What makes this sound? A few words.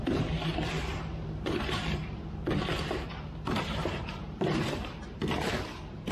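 concrete chute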